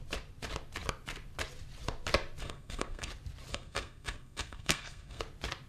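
A deck of tarot cards being shuffled by hand: a quick, uneven run of crisp card clicks and flicks, several a second.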